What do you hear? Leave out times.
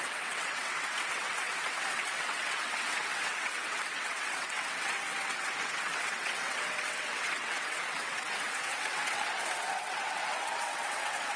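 Applause from a concert audience, joined by the choir clapping on stage: dense, even clapping that holds at a steady level throughout, with a few faint voices calling out within it.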